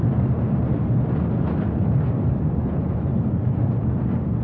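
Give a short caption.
A loud, steady, deep rumbling noise that runs without a break and never rises or falls.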